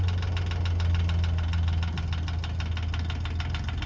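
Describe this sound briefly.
Compact tractor engine running steadily with a knocking clatter while the front loader raises its bucket.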